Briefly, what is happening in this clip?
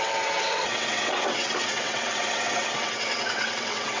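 Band saw running and cutting a curved line through a thick wooden block, the blade's steady cutting noise over the hum of the motor. Two sharp clicks along the way.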